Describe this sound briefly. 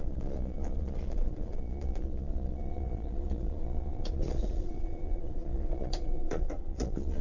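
City bus running on the road, heard from inside: a steady low engine and road rumble with scattered rattles and knocks.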